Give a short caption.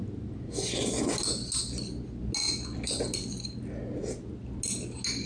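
Slurping thick udon noodles from a bowl with metal chopsticks.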